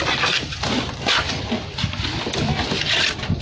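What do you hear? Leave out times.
A plastering trowel flicks cement mortar from a hand-held mortar board onto a concrete beam and works it in, making irregular wet slaps and scrapes.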